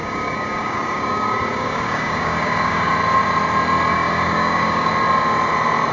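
Yamaha Grizzly 550 ATV's single-cylinder engine running while riding at a steady pace, mixed with wind noise, getting a little louder about halfway through.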